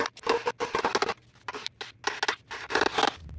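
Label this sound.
hammer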